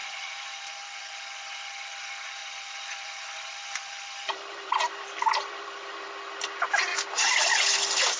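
Hands shaping and setting down a rice ball (onigiri): a few soft clicks and squishes, then about a second of loud rustling about seven seconds in.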